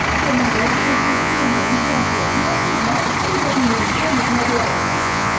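Busy street ambience: steady traffic noise with a vehicle engine running, and indistinct voices of people in the street.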